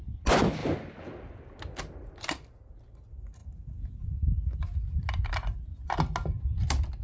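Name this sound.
rifle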